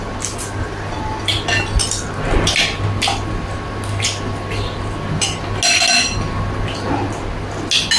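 Spoons and forks clinking and scraping against ceramic bowls and a metal tray during a meal, in scattered short clinks, with the loudest cluster about five and a half seconds in.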